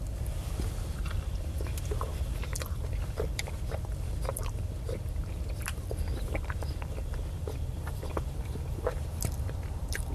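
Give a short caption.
Close-miked chewing of soft egg-and-cheddar pancakes, with scattered light clicks and scrapes of a fork against the plate, over a steady low rumble.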